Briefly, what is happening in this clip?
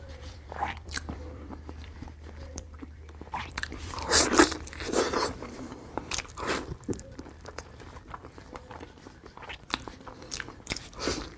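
Close-miked eating of braised pig's trotters.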